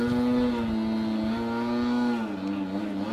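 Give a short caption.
Engine and propeller of a Sbach aerobatic RC plane in flight: one steady buzzing note whose pitch keeps dipping, rising and holding level in turn as it manoeuvres.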